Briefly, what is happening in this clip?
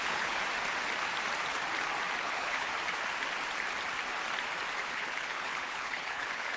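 Large audience applauding.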